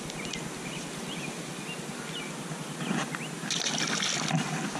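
A small sunfish thrown back into a pond hits the water with a splash, a sharp smack about four seconds in, just after a lighter knock.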